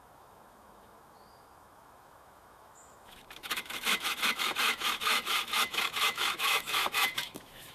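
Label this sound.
hand saw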